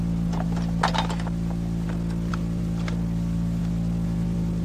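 A few sharp metallic clicks and clacks, the loudest about a second in, from an MG-34 machine gun being loaded with a belt of cartridges, over a steady low hum.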